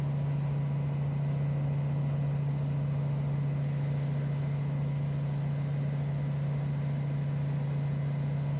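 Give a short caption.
Steady, loud, low mechanical hum that stays the same throughout, such as a running engine or motor.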